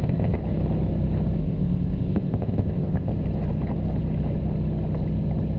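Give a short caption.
ATV engine running steadily as the quad rides a rough dirt trail, heard close up from the machine carrying the camera, with a rattle of small knocks from the rough ground.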